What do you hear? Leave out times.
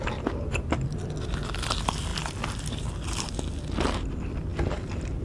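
Close-miked biting, crunching and chewing of crispy breaded fried chicken, with many sharp crunches of the coating scattered through the chewing.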